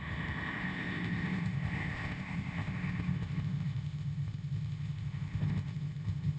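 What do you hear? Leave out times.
Honda CBR954RR Fireblade's inline-four engine running on the move, its note rising and falling with throttle and gear changes and revving up several times, over a steady rush of wind noise.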